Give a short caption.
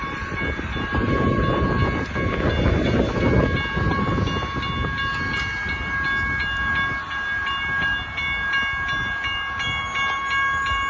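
Railroad crossing bells ringing steadily over the rumble and clatter of a freight train's cars rolling past.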